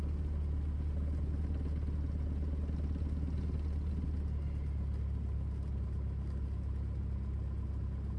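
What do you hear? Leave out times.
Single-engine light airplane's piston engine running at low taxi power, its two-blade propeller turning, heard from inside the cockpit.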